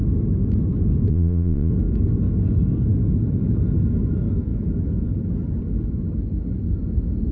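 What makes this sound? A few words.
airplane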